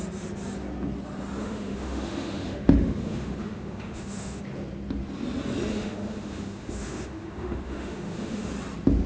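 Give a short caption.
Chalk scratching across a chalkboard in several short strokes as curved lobes are drawn.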